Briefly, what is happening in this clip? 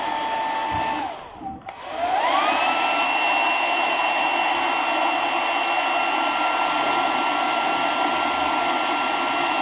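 Handheld hair dryer blowing, a steady whine over rushing air.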